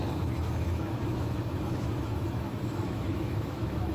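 Steady low rumbling background noise with no speech and no distinct events.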